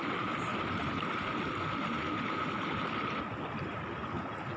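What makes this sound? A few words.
river stream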